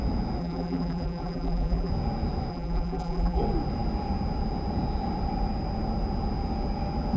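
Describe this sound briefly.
Kintetsu 80000 series Hinotori electric train running through an underground tunnel, heard from inside behind the cab: a steady running rumble with a held whine and a few faint clicks.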